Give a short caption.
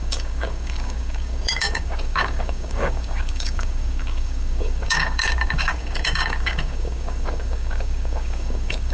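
A person chewing steamed green mussels and rice, with many small wet clicks and a few sharp, louder clicks over a steady low hum.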